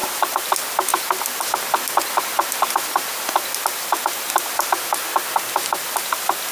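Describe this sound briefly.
Metal knitting needles clicking lightly against each other as knit and purl stitches are worked along a row.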